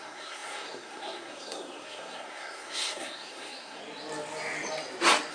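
Fingers mixing rice with mashed taro leaves (kochur shak) on a steel plate: soft squishing and scraping, with one sharp click about four and a half seconds in. Birds chirp faintly in the background.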